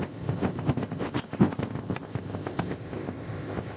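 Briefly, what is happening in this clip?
Motorboat running at speed: a steady low engine hum under a wash of water and wind noise, with frequent sharp slaps and wind buffeting the microphone.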